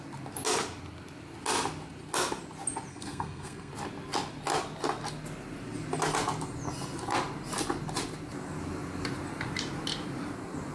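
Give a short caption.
Irregular sharp clicks and taps of a small screwdriver and hands working on a wall clock's plastic back housing, unscrewing it and handling the parts as it is taken apart.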